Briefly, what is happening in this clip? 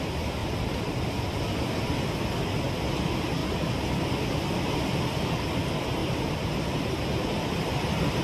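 Steady rushing background noise with faint, indistinct voices under it.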